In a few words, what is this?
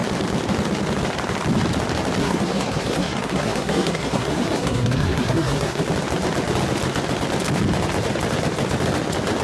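fireworks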